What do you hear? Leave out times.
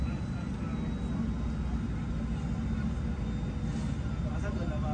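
Volare minibus driving.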